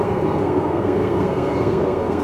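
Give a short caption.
Otis Elevonic scenic traction elevator car running at speed, heard from inside the glass cab: a steady rumbling ride noise with a constant low hum.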